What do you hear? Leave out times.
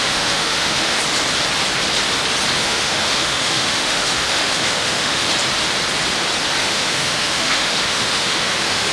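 Heavy rain pouring steadily onto leaves and grass, a dense, even hiss with faint scattered drop ticks.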